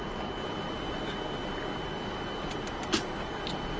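Steady flight-deck noise inside a Boeing 747-400 freighter: an even rushing hum with a thin constant whine, and a few sharp ticks, the loudest about three seconds in.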